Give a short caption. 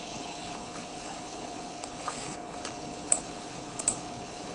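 Scattered single clicks from a computer mouse and keyboard, about eight of them, over a steady hiss with a faint constant hum.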